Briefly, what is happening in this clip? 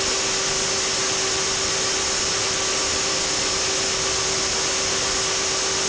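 Align T-Rex 600 RC helicopter heard from a camera mounted on the helicopter: its drive and rotor give a loud, steady whine with a rushing hiss, holding one pitch throughout.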